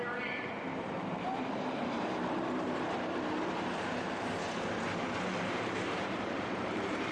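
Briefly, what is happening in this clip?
A pack of hobby stock dirt-track race cars with V8 engines running together around the oval, their many engine notes rising and falling as they lap.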